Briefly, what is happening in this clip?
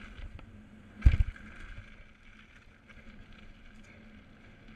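Specialized Demo 26-inch downhill mountain bike descending a dirt trail at speed: a steady rush of tyres on dirt and wind, broken by sharp clacks and knocks as the bike hits bumps.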